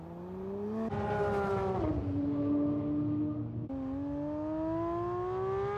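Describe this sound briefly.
2022 Porsche 911 GT3 (992) with its naturally aspirated 4.0-litre flat-six at high revs: revving hard through the gears.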